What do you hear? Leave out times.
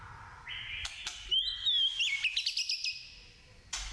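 White-rumped shama singing in rapid, varied phrases: whistled notes sweeping up and down, broken by short harsh clicks and rattles (the 'kretekan' rattle used to provoke rival shamas), with a few brief pauses.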